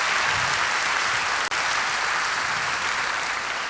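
Audience applauding steadily, tapering off near the end.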